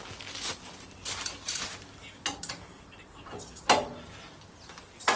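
Irregular metal clicks and scrapes of a spanner working the nut on the steering bar of a Fordson Major's front axle, with one sharp clink about three and a half seconds in.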